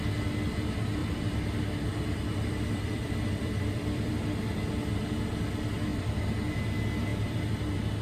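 A 480 hp Case IH 8250 Axial-Flow combine running steadily under load while harvesting wheat and unloading grain on the go, heard from inside the cab. A constant low hum with a steady whine above it.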